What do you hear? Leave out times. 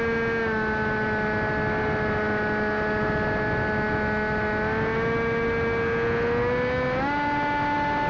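Electric motor and propeller of a Dynam Hawk Sky RC plane whining loudly, recorded by its own onboard camera.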